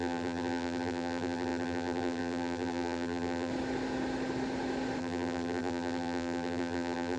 Sound effects > Other mechanisms, engines, machines
COMAv-Samsung Galaxy Smartphone, CU Seerite 6X6 Opaque Projector, Start, Run, Stop Nicholas Judy TDC
A Seerite 6X6 Opaque projector turning on, running and turning off.
projector, stop, seerite-6x6-opaque, start, turn-on, turn-off, Phone-recording, run